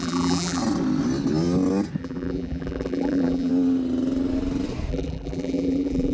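Yamaha YZ85 two-stroke motocross engine revving as the bike pulls away: the pitch climbs, drops off about one and a half seconds in, then climbs again and holds steady under throttle.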